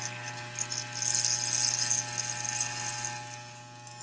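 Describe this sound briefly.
Electric hair clippers with a number two guard buzzing steadily as they cut hair.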